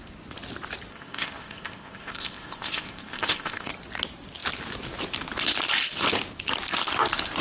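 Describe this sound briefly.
Hands squeezing and squishing a clear jelly-cube slime, giving wet crackling and popping in bursts.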